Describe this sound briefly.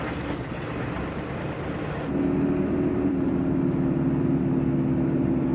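1996 Ford F-350's 7.3-litre Power Stroke diesel engine running steadily as the truck drives a dirt track, heard from inside the cab over road and tyre rumble.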